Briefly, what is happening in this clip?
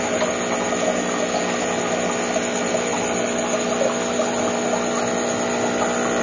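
Steady electric hum of aquarium pumps running, a few even tones that hold unchanged throughout.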